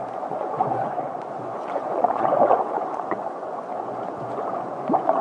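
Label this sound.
kayak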